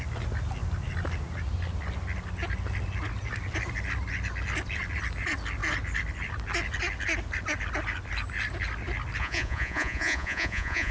lippstadt, ducks
typical sound of this city ("venice of westphalia"). a flock of water birds: ducks, coots, swans etc.
recorded june 23rd, 2008.
project: "hasenbrot - a private sound diary"
Lippstadt, Germany